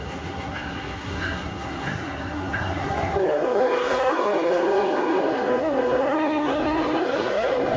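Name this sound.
train horn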